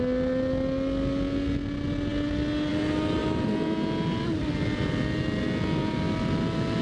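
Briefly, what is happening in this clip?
Triumph Daytona 675 inline-triple engine under load, accelerating through the gears: the pitch climbs steadily in each gear and drops at each upshift, several times over.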